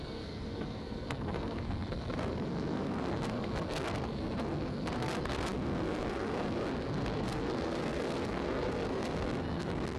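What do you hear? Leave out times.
Riding motorcycle heard from its own mounted camera.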